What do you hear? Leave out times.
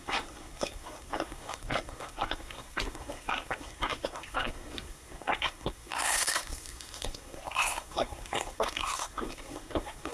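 A person biting and chewing crunchy food: Korean street desserts (hotteok and grilled rice cake). There are many small crackling chews.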